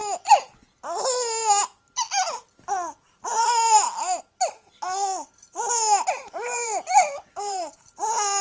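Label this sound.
baby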